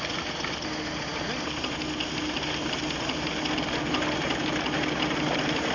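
Steam-driven threshing machine running steadily, its drum and shakers giving a dense clattering rush with a steady hum over it.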